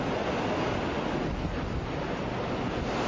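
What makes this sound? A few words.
ocean waves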